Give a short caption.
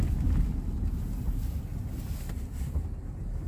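Road noise heard from inside a moving car on a wet road: a steady low rumble of engine and tyres.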